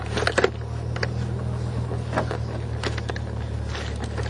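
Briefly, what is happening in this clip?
Nissan 300ZX Twin Turbo's V6 idling steadily.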